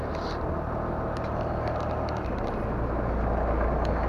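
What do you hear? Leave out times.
A boat's engine running steadily, with the hiss of water and wind around the hull.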